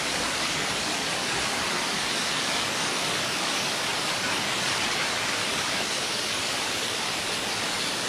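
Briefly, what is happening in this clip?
Mountain waterfall: a steady, unbroken rush of falling water, strongest in the high range.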